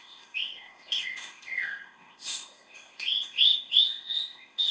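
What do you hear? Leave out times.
White-rumped shama (murai batu) singing: a string of clear whistled notes and short sweeping calls, ending in a run of about five quick rising whistles.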